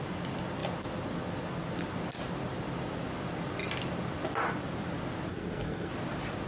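A few sharp clicks and taps of a metal palette knife against a marble tile as a wax seal is pried off it, the loudest about four and a half seconds in.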